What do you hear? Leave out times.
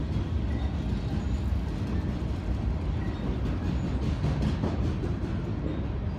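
Freight train of covered hopper cars rolling past, a steady rumble of steel wheels on rail.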